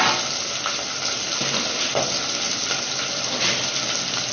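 Chopped onions and curry leaves sizzling steadily in hot oil in an earthenware pot as they are sautéed and stirred with a wooden spatula. The spatula knocks against the pot three times.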